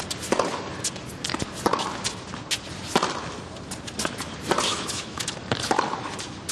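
Tennis stadium sound between points: a low crowd murmur with scattered sharp knocks and clicks from the court, at uneven intervals.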